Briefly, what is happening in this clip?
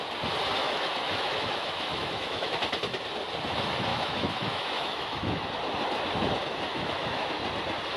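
Express train's passenger coaches passing at high speed close by: a loud, steady rushing rattle of wheels on rails, with irregular clattering thumps of wheels over rail joints.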